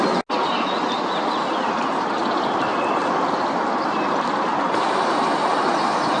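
Steady rushing outdoor background noise with many faint small birds chirping over it. The sound cuts out for an instant about half a second in.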